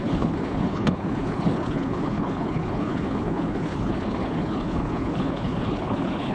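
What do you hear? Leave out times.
Blizzard wind and vehicle noise.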